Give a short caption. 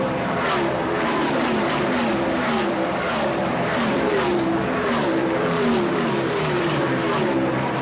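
A pack of NASCAR Sprint Cup stock cars with V8 engines passing one after another at full throttle.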